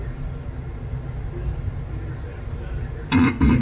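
A man clearing his throat in three short loud bursts near the end, after a few seconds of quiet room tone.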